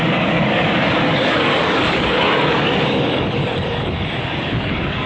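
Passenger train of a DB class 111 electric locomotive and n-Wagen coaches passing close at speed: a loud, steady rolling noise of wheels on rail as the coaches stream by.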